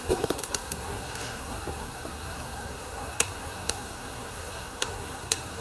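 Sparse, sharp metallic clicks and ticks of a dimple pick working the pins of a 10-pin dimple euro half-cylinder lock under tension, a handful of separate clicks spread over a few seconds, over a faint steady hum.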